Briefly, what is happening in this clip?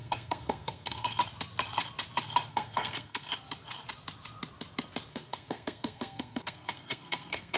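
Wooden pestle pounding chilies in a wooden mortar.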